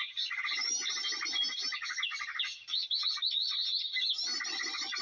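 Dense, continuous chatter of many small birds chirping and trilling over one another, with a brief lull about two and a half seconds in.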